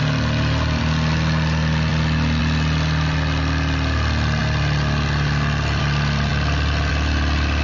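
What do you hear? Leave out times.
Antique farm tractor engine running steadily under load while pulling a weight-transfer sled slowly down the track.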